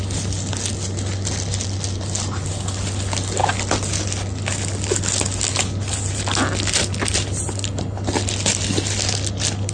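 Plastic courier mailer bag being crinkled and torn open by hand: irregular crackling with a few sharper snaps.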